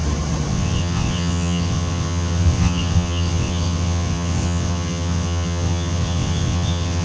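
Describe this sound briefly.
Outdoor ambience: a steady low drone.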